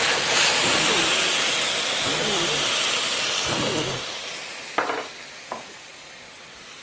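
White wine hitting a hot pan of fried green asparagus: a loud hissing sizzle as the wine boils off in a burst of steam, deglazing the pan, dying away gradually over about four seconds.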